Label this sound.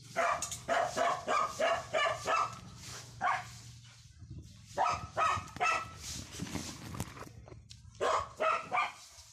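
dog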